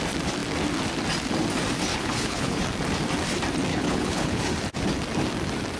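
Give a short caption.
Heavy rain pouring steadily.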